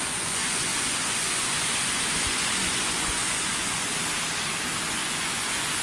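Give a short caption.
Steady rush of falling water, an even hiss that holds unchanged throughout.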